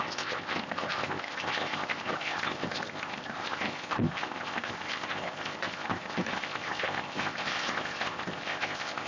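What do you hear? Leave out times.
A kayak paddle dipping and pulling through lake water, with a continuous run of small splashes.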